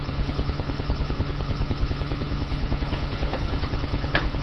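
Low steady background hum with a fast flutter, a few faint ticks, and one sharp click about four seconds in.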